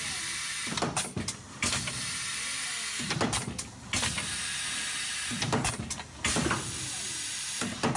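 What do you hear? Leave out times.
Automatic butane gas filling machine cycling.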